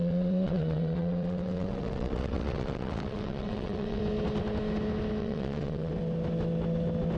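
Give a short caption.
Yamaha YZF-R6 sport bike's inline-four engine pulling up through the gears.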